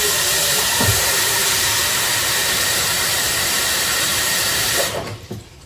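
Kitchen tap running water into a plastic container, a steady hiss that is shut off about four and a half seconds in, followed by a few faint handling knocks.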